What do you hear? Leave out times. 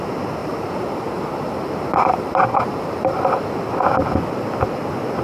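Footsteps knocking on the loose wooden planks of a rope suspension bridge.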